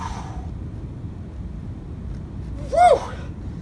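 A man's hard exhale of effort shortly after the start, then a loud short voiced grunt about three seconds in, rising then falling in pitch, as he strains through the last pulses of an exercise. A steady low rumble runs underneath.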